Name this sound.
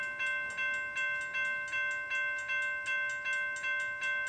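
crossing bell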